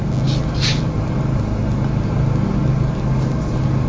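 Steady low background hum of room tone, with no speech. Two faint, brief hisses come about half a second and a second in.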